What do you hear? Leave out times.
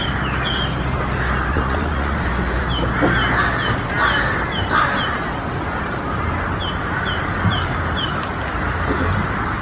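A small bird singing: short runs of quick, high repeated chirps, heard again and again, over a steady background hiss and low rumble.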